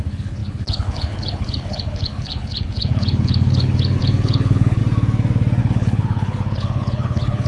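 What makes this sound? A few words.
engine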